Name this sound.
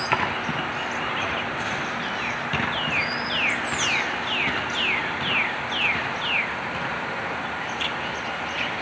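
bird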